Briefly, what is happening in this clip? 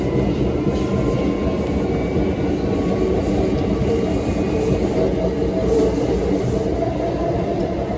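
Bombardier R179 subway car running on its MITRAC AC traction propulsion.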